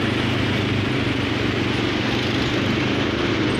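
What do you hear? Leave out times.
Steady traffic noise from many motorcycles idling at a railway level crossing: an even hiss with a low engine hum underneath that does not change.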